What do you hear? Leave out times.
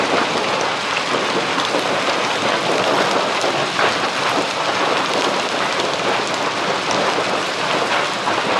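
Large fire in stacks of wooden pallets burning, with dense, steady crackling.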